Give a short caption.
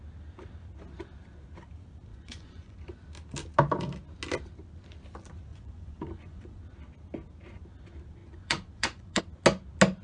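Mallet tapping a wood chisel to pare down a wooden board.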